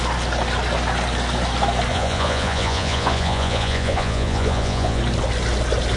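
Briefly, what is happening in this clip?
Wash water trickling and splashing from the water bar's drip tubes onto the deck of a gold concentrating table, over a steady low hum of machinery.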